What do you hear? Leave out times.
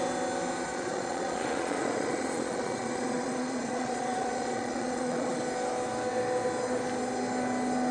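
SUMAB concrete block machine (vibropress) plant running: a steady mechanical hum and whine over machine noise.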